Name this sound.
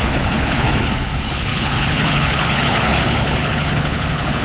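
tractor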